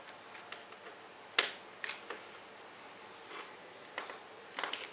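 Several light clicks and taps from handling multimeter test probes and wires against a small converter circuit board, the sharpest about one and a half seconds in.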